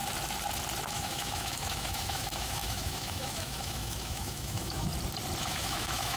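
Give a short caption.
Cubes of tofu frying in a little oil in a granite-coated pan.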